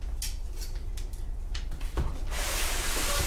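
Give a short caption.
Gift-wrapping paper being torn and crumpled off a cardboard box.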